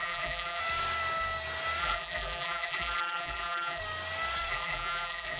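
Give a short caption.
Electric hand mixer running steadily, its beaters working softened cream cheese in a stainless steel bowl until creamy, with a steady motor whine that wavers slightly in pitch.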